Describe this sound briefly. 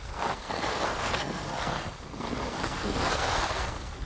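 Wind rushing over the microphone of a skier heading downhill, with the hiss of skis on the snow.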